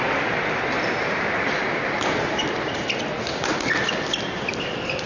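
Table tennis balls clicking off bats and tables, a scatter of sharp ticks from about two seconds in, over a steady hum of voices in a large hall.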